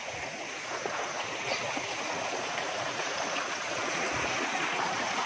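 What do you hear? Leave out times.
Water of a rocky mountain stream flowing steadily over boulders.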